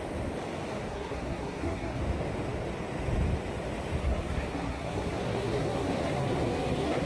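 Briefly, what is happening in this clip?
Ocean surf washing against shoreline rocks, a steady rushing, with gusts of wind buffeting the microphone in low, uneven rumbles.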